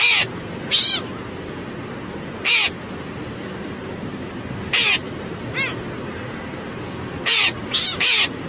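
A cat giving short, high meows, about eight of them at uneven intervals, over a steady background hiss.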